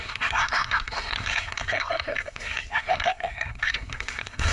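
A woman laughing in short repeated bursts, over scattered clicks and taps.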